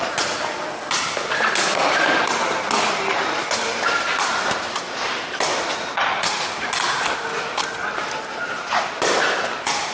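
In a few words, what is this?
ball kick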